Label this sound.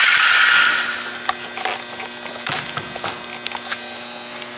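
scrape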